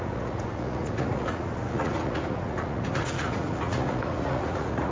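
KZ-900 strapping machine running a strapping cycle: a steady motor hum with a run of sharp clacks and knocks as it pulls the plastic strap tight around a carton, seals it and cuts it off.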